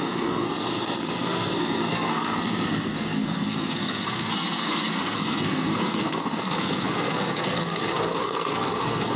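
Military helicopter's rotor and turbine engine running loud at close range as it lifts off and banks low, with the fast beat of the rotor blades.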